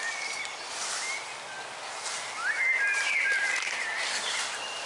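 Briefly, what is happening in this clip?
Small birds chirping and twittering, with soft rustling of soil and onion stalks being handled.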